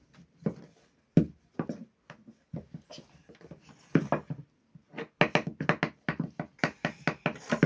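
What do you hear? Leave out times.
Wooden rolling pin knocking and rolling on a wooden board as chapati dough is rolled out: quick, irregular clatter in two long runs.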